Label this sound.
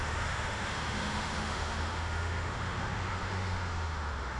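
cars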